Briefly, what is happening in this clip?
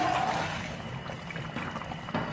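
Thick carrot halwa bubbling and plopping in a large steel pot while a metal ladle stirs it and scrapes the pan, in irregular bursts. The milk is cooked down almost dry, with ghee just stirred in.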